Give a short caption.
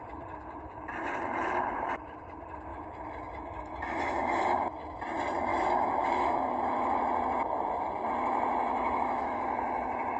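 Radio-controlled 1:12-scale ZIL-131 truck crawling over rough ground.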